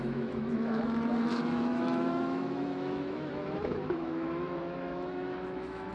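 GT3 race car engines at racing speed, a loud, steady engine note rising slowly in pitch, with a change in the note about three and a half seconds in.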